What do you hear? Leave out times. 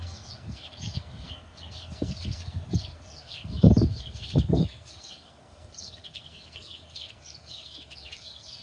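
Small birds chirping busily and without a break, with a few dull low thumps among them.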